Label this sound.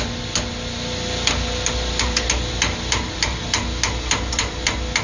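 ratchet wrench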